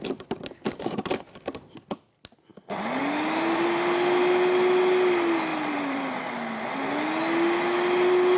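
A run of light clicks and knocks, then a countertop electric blender switched on about three seconds in: the motor whines up to a steady hum as it beats oil, milk and sugar into a chocolate sauce base. Partway through its pitch sags, then climbs back.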